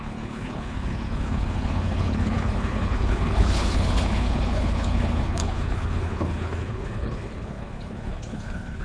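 A steady low hum that swells about a third of the way in and eases off toward the end, with short high chirping calls of a small bird at the start and again near the end.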